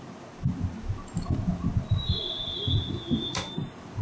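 Computer keyboard keystrokes and mouse clicks: a run of quick, irregular taps, with one sharp click near the end.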